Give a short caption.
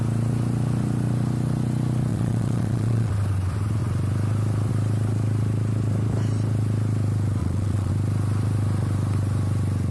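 Tractor diesel engine running steadily at constant speed.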